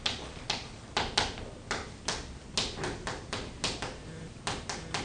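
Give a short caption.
Chalk tapping on a chalkboard as a line of an equation is written.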